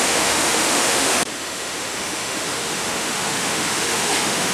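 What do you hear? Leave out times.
Waterfall rushing: a steady, even roar of falling water.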